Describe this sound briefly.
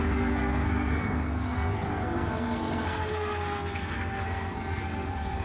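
Two muscle cars' engines at full throttle on a drag-strip pass, a heavy low rumble with pitch lines that slowly glide, fading gradually as the cars pull away down the track.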